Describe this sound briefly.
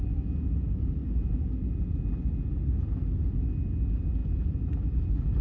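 Airbus A320's CFM56 jet engines running at high thrust for takeoff, heard inside the cabin as a loud, steady rumble with runway noise as the airliner accelerates down the runway.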